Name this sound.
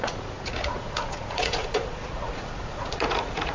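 foil tape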